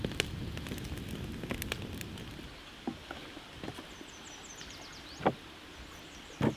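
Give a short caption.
Wood campfire burning with a steady low rumble and frequent crackles and pops.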